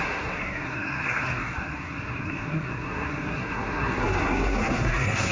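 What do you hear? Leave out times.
City street traffic noise.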